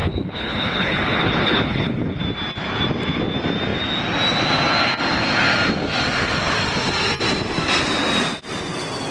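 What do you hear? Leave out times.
Qantas Airbus A330-200's twin turbofan engines on final approach passing low overhead: a steady roar under a high fan whine.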